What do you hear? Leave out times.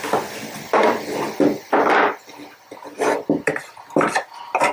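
Plywood bracket parts and plastic bar clamps being handled on a wooden workbench.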